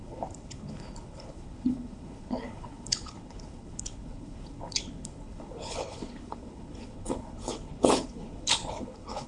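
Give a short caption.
A person chewing bamboo shoots and leafy greens with the mouth open: wet chewing and smacking, with many short sharp mouth clicks and crunches.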